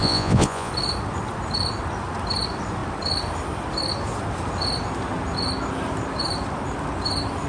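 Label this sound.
cricket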